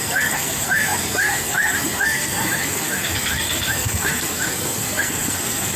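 A dog whining: a run of short rising whines, two or three a second, thinning out toward the end.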